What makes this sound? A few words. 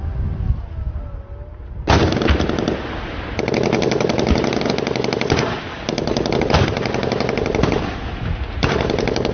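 machine gun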